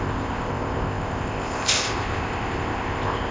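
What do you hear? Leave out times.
Steady city street traffic noise, passing vehicles' engines and tyres.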